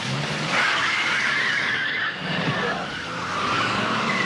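Car tyres squealing in one long continuous screech that starts about a second in.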